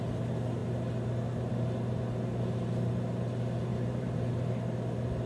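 Over-the-range microwave oven running with a steady low hum while melting butter.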